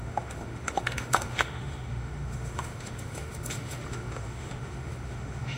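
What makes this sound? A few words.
rooster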